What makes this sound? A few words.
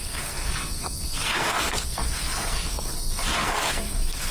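scythe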